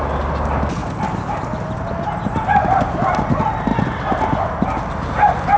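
Hoofbeats of loose Lipizzan horses cantering on a sand arena, in an uneven rhythm that grows louder in the second half as they pass close by.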